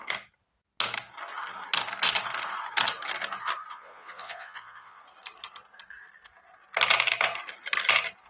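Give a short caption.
Balls rolling and clattering down a plastic spiral marble-run track, dropping through the funnel holes onto the tray below. The sound comes in several runs of rapid clicking and rattling, one of which slowly fades away.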